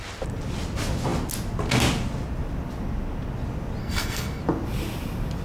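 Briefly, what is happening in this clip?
A few short, sharp knocks over a faint steady background hum.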